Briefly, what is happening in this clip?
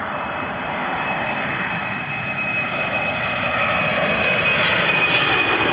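Boeing 747's four jet engines at climb power just after takeoff, passing low overhead.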